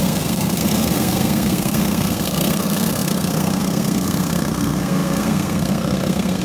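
Several racing karts' engines running together in a steady drone as the field circles under a caution.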